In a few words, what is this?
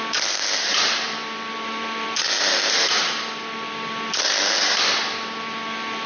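welder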